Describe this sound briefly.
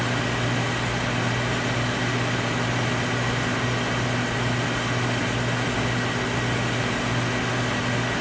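A steady low mechanical hum with an even hiss over it, unchanging in pitch and loudness throughout.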